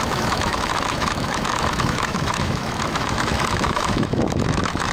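Wind rushing over the microphone while riding a bicycle along a paved cycle track, with scattered clicks and rattles from the bike and the jolting camera.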